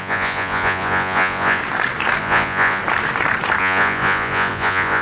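A crowd applauding, breaking out suddenly and keeping up steadily as a dense patter of many hands clapping.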